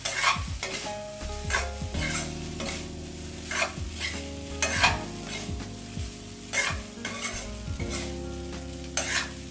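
Spatula stirring and tossing Maggi noodles with vegetables in a black iron kadai: repeated scrapes against the pan, about one a second, over the sizzle of the noodles frying.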